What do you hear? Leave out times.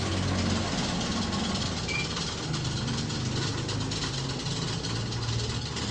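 Steady noise of machine-shop machinery running, a constant mechanical hiss and rumble with no pauses.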